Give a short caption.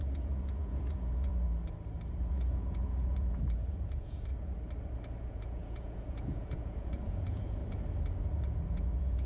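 Road noise heard inside a moving car.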